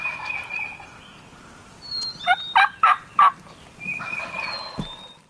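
Wild turkey gobblers gobbling three times, about two seconds apart, the middle gobble the loudest.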